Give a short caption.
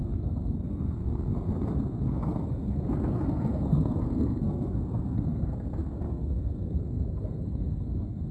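Deep underwater ambience: a steady, low, muffled rumble of water, with faint bubbling gurgles now and then.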